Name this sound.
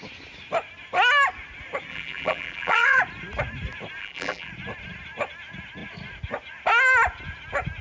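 cheetah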